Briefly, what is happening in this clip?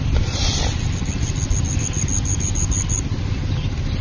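Outdoor ambience: a steady low rumble and high hiss.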